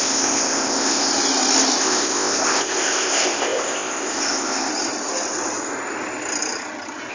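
Farm tractor engine running as the tractor drives past close by. The sound is loud and steady for about seven seconds, then fades as the tractor moves away.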